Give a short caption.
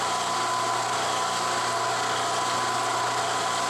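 Benchtop mill-drill's spindle motor and gear head running steadily, with a constant low hum and a steady higher whine over a hiss.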